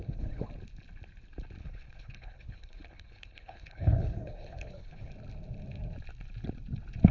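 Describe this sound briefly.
Sea water sloshing and gurgling around a camera at the surface and under water during a breath-hold dive.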